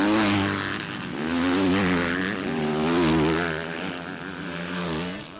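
Motocross motorcycle engines revving hard and backing off through a dirt-track corner, the pitch rising and falling in several surges. The engine noise dies down near the end.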